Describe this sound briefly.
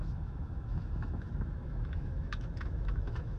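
Car driving slowly on a dirt road, heard from inside the cabin: a steady low rumble of engine and tyres.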